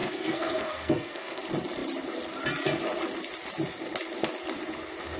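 Potato patties deep-frying in hot oil in a kadhai: a steady bubbling sizzle, with a slotted metal spatula clicking against the pan a couple of times as they are turned.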